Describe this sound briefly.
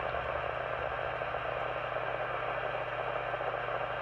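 Steady receiver hiss from an FM CB radio on test, with a few faint clicks as a trimming tool turns the IF transformer cores during alignment.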